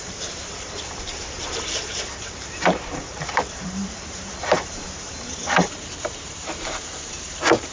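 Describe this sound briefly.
Large kitchen knife chopping potatoes on a wooden cutting board.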